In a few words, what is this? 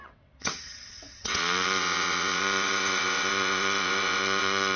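welder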